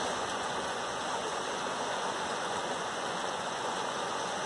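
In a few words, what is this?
river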